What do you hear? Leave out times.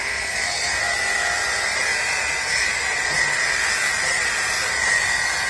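Corded electric dog grooming clippers running steadily with a high-pitched hum as they are worked through a Maltese Shih Tzu's coat.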